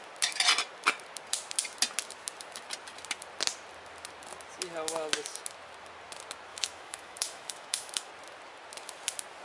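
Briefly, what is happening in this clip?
Wood campfire crackling, with sharp, irregular pops and snaps. A few clinks come from a metal water bottle and a pot being handled beside it.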